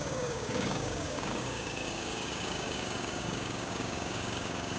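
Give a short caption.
Honda C90's small single-cylinder four-stroke engine on a cold start: clicks and knocks as it is kicked over.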